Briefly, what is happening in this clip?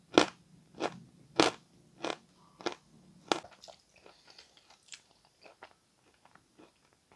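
A person bites into a slab of Peschanka chalk and chews it close to the microphone.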